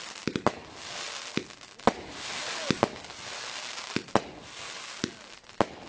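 A fireworks battery firing shot after shot: about a dozen sharp bangs, irregularly spaced, some in quick pairs, as shells launch and burst into white crackling stars, with a crackling hiss between the bangs.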